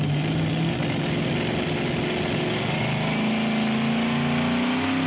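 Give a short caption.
Competition pulling vehicle's engine running at full power during a pull, its pitch climbing and wavering as it works down the track.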